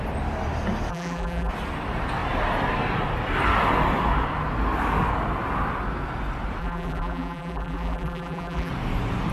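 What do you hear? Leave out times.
Street traffic on a wet road: cars passing one after another, their tyre hiss swelling and fading several times over a steady low rumble of engines.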